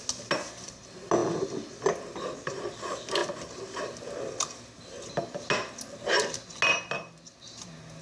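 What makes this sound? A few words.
slime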